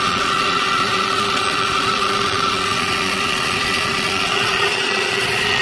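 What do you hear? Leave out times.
Philips FC6141 12 V handheld car vacuum cleaner running steadily with a narrow crevice nozzle fitted: an even motor hum with one held tone over the rush of sucked air.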